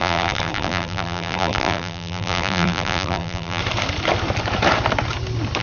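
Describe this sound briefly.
Dried palm leaves crackling and rustling as they are handled, bundled and folded into thatch, with many sharp, irregular crackles.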